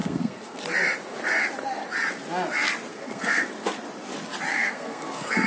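A crow cawing over and over, about eight short harsh caws in steady succession.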